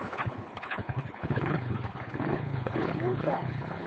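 A man yelling angrily, with a vehicle engine running steadily underneath from about one and a half seconds in.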